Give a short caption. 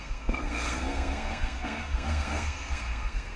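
KTM 300 two-stroke dirt bike engine revving up and down over and over as the throttle is worked, over a heavy low rumble.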